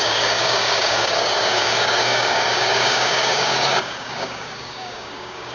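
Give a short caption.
Ford super stock pulling tractor's engine running flat out under heavy load as it drags a weight-transfer sled. It holds a loud, steady note.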